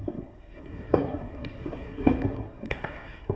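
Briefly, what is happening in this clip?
Rope being fed through a metal triple-sheave tackle block: the three-strand polypropylene rope rubs and slides.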